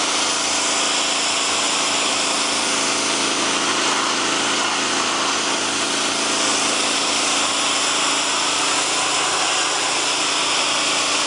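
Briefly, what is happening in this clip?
High-pressure hot-water jet from a 15-degree nozzle hissing steadily as it blasts grease and mud off a steel excavator boom, with the pressure washer's 14 HP Kohler Command Pro gasoline engine running steadily underneath.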